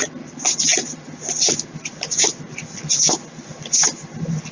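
A stack of Topps Heritage baseball cards being flipped through by hand, one card slid from front to back at a time. Each move gives a short papery flick, about eight of them, roughly one every three-quarters of a second.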